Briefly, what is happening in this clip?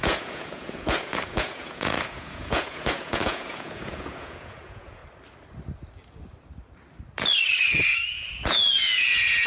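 Fireworks going off.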